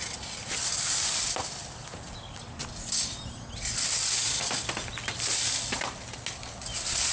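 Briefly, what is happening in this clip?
Long-handled plastic olive rake combing through an olive tree's branches.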